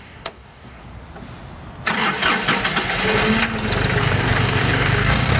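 Hinomoto E2004 compact tractor's diesel engine being started: a click, then about two seconds in the starter cranks briefly, and the engine catches and settles into a steady idle from about four seconds in.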